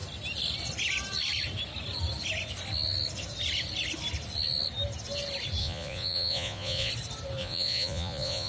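Birds chirping: a short high chirp repeats about every three-quarters of a second, and from about halfway through a lower short note repeats faster, over a faint low rumble.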